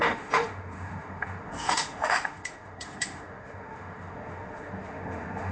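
A metal spoon clinking on ceramic crockery while ketchup is scooped and spread: four sharp clinks in the first two and a half seconds, a few lighter taps after, then only a faint steady hum.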